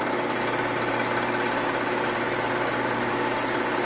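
Vertical milling machine running steadily as an end mill takes a very light cut in a 1947 Harley-Davidson knucklehead crankcase, which is fed round on a hand-cranked rotary table. The cut is throwing almost no chips, the sign of a fine finishing pass.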